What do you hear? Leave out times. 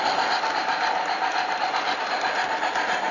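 MTH Premier O-scale Pennsylvania Railroad G-5s 4-6-0 model steam locomotive running, its onboard sound system playing rapid steam chuffing over the rattle of its wheels and motor on the track. The sound fades slowly as the train moves away.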